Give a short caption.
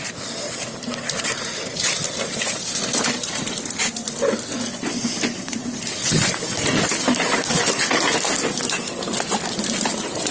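Small plastic-wheeled tricycle rolling over rough paving, with irregular clicks, crackles and scuffs throughout.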